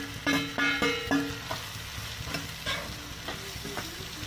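A metal spoon clanks against a frying pan about five times in the first second and a half, each knock ringing briefly. Then comes quieter stirring through thick masala with a light sizzle of frying.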